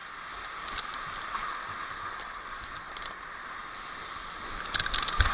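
Rushing whitewater of a creek rapid heard from a kayak running it, a steady roar of water with sharp splashes against the boat and the camera. The splashing grows thickest and loudest near the end as the boat drops into the foaming water.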